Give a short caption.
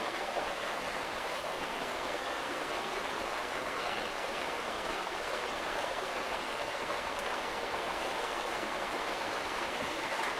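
Shallow river water running and rippling over rocks in a steady rush.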